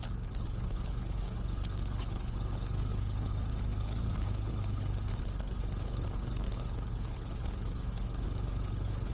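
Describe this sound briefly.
ATV engine running steadily while the machine drives across a field, its low rumble shifting up and down in steps as the throttle changes.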